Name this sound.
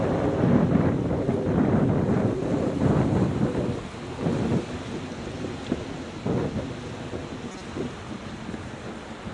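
wind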